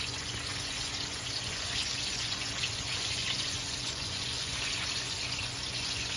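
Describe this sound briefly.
Chicken wings deep-frying in hot oil, a steady sizzle and crackle. A metal slotted skimmer moves through the oil.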